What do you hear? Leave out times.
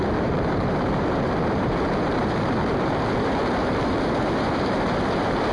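Loud, steady wind roar over the microphone of a sport motorcycle at high speed, a Yamaha YZF1000R Thunderace, with its inline-four engine running beneath.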